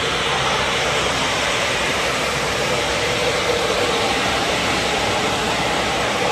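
Single-shaft multi-blade circular rip saw (MKS-1000) sawing a dry spruce cant into boards as it feeds through: a steady, dense sawing noise with a held mid-pitched tone, a little louder from about half a second in.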